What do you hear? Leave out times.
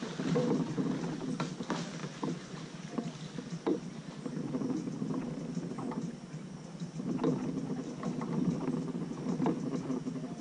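Kayak being paddled.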